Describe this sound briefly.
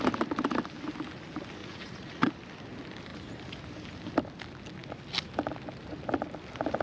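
Rain pattering as a dense crackle of fine drops, coming in uneven bursts over a steady background hiss.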